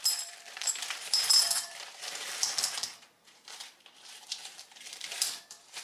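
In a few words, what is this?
tap water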